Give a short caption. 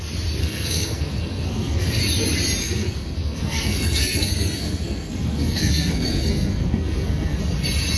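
Freight cars of a long Norfolk Southern manifest train rolling past.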